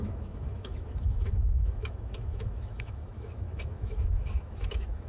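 Scattered light clicks and ticks from hands twisting and pulling a stuck air filter element out of a tractor engine's air cleaner housing, over a low rumble.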